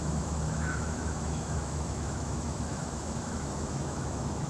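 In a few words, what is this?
ambience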